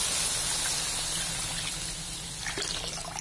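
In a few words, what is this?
cooking in wok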